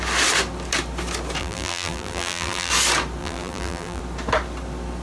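Cardboard and plastic packaging of a Pokémon trading-card collection box rubbing and scraping as it is handled: several short rustles, with light clicks about one second and four and a half seconds in.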